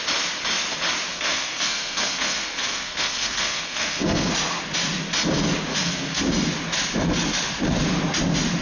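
PKP Pt47 steam locomotive pulling away, its exhaust chuffing in an even rhythm of about three beats a second. The beats grow deeper and heavier about four seconds in as it draws nearer.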